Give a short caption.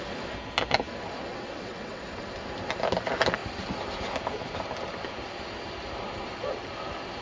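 Handheld camcorder handling noise outdoors: scattered sharp clicks and knocks over a steady hiss.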